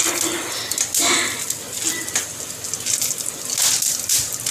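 A hand kneading and squeezing a damp puffed-rice dough in a stainless steel bowl: faint squishing and rustling, with a few sharp clicks, the loudest ones in the last second or so.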